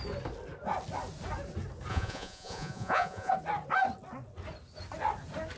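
Dog barking in short yelps, the two loudest about three and three and a half seconds in.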